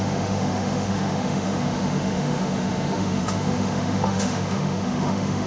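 Steady low hum of running machinery in a boat's engine room, with a few faint clicks as the oil filter is turned by hand.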